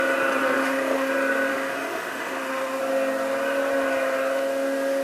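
Snowmobile engine running at a steady high drone, heard from afar across open snow.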